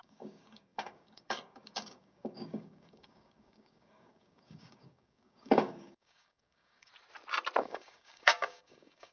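Hands handling bicycle inner tube rubber on a metal bandsaw wheel as it is fitted as a tyre: scattered rubbing, light knocks and clicks. There is a louder knock about five and a half seconds in and a run of sharper clicks shortly after.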